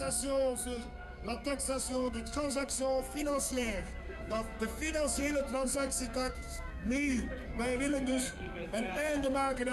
Brussels, Manifestation in front of Electrabel.
Manifestation devant Electrabel.